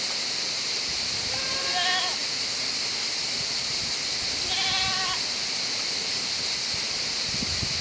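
Goats bleating, four short calls about three seconds apart, over the steady rush of a shallow river. Water splashes near the end as a goat wades out.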